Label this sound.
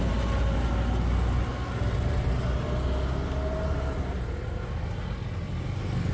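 vehicle engine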